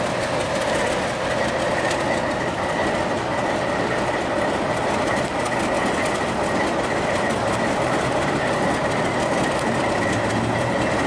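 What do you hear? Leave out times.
A pair of ALCO RS3 diesel locomotives rolling slowly past with their engines running, wheels clicking over the rail joints, and a steady high-pitched wheel squeal over the rumble.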